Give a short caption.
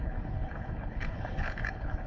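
Steady wind rush on the microphone of a moving bicycle, mixed with tyre noise on asphalt.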